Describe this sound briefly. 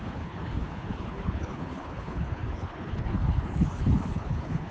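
Steady rush of river water with wind buffeting the microphone in gusts, and road traffic on the bridge overhead.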